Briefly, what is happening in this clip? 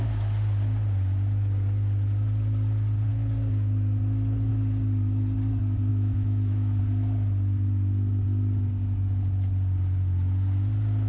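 ATV engine running steadily under way, its note rising and falling a little with the throttle.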